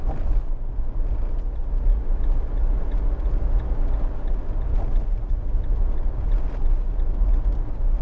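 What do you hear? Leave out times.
Steady road and engine rumble heard inside a moving motorhome's cab at cruising speed, a heavy low drone with tyre and wind noise over it.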